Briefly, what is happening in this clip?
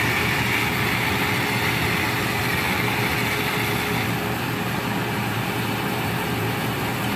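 Floor-standing band saw running steadily.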